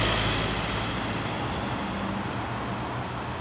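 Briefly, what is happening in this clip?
A car passing on the road.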